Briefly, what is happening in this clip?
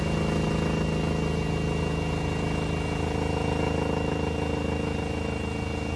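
Eurocopter EC135 twin-turbine helicopter in cruise, heard from inside the cabin: a loud, steady drone of rotor and engines with a high, even whine over it.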